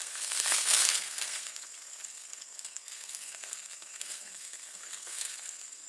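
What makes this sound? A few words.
rustling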